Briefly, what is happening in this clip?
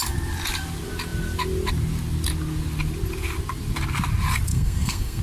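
Sharp clicks and crinkles of a cardboard medicine box.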